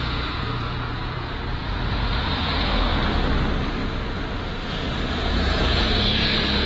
和美國小, Hemei Township, Changhua County - Small street
Small street, Traffic sound, Vendors
Hemei Township, Changhua County, Taiwan, 15 February 2017, 09:18